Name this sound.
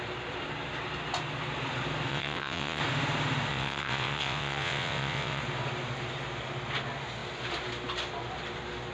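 vehicle engine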